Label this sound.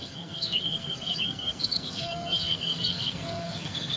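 birds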